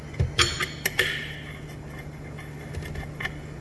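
Light, sharp metallic clicks of a Torx driver and small screws being worked on a Garrett GT17 turbo's cast housing as the T25 screws come out. The two loudest clicks fall within the first second and a half, with a few fainter ticks later, over a steady low hum.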